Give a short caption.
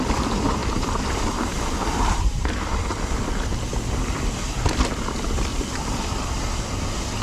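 Mountain bike rolling fast down a steep rocky dirt trail: tyres rumbling over dirt and rock and the bike rattling, with wind buffeting the microphone.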